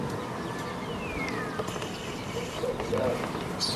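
Garden ambience: a faint bird whistle falling in pitch about a second in, then low, short cooing calls near the end, with a sharp click just before the end.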